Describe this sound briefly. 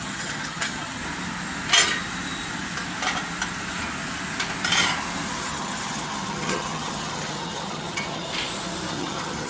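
Automatic L-type sealer and shrink-wrap tunnel running: a steady hum of motors and fan.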